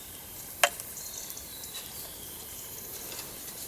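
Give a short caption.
Campfire burning with a steady low hiss and three sharp cracks of wood.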